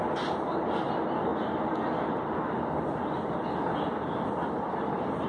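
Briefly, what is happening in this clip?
Metro train running through a tunnel, heard from inside the car: a loud, steady rush of wheels on rails.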